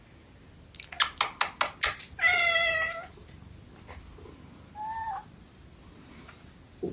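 Domestic cat meowing: one meow about half a second long, then a shorter, quieter meow about two seconds later. Just before the first meow comes a quick run of six sharp taps, louder than the meows.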